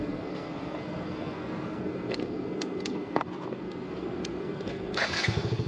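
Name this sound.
motorcycle engine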